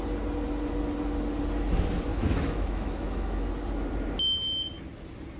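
Inside a moving city bus: steady engine and road rumble with a low hum. The rumble drops off suddenly about three-quarters of the way through, and a short high beep sounds at the same moment.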